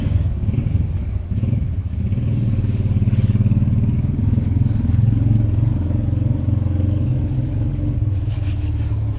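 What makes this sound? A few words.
engine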